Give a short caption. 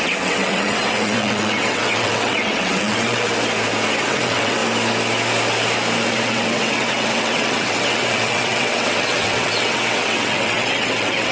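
Motorized backpack sprayer running steadily as it blows Stalosan disinfectant powder through its outlet tube over the bedding. A constant low motor hum, which dips briefly a few times, sits under a loud, even rush of air.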